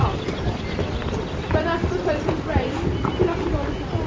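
Hoofbeats of a horse cantering on a soft arena surface, mixed with indistinct chatter from onlookers.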